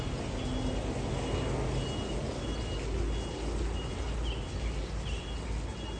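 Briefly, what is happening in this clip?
Outdoor ambience: a steady low rumble with small birds chirping in short repeated calls.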